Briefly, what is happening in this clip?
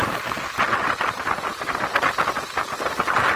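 Passenger train coach running at speed, heard from the open window.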